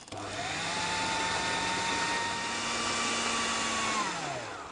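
Food processor motor switching on about a third of a second in and rising in pitch as it spins up. It runs steadily while blending pumpkin batter, then winds down with a falling pitch near the end.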